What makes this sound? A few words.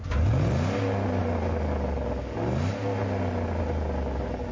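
car exhaust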